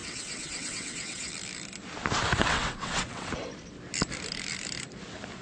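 Fly reel's click-and-pawl drag clicking rapidly as line runs on a freshly hooked trout. About halfway through there is a louder rush of noise, then a single sharp click.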